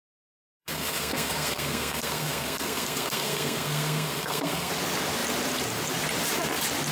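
Audio starts about a second in, after total silence. Then a metal fork clinks against a ceramic plate about five times, sharp and scattered, as a piece of apple cake is cut and eaten, over faint room tone.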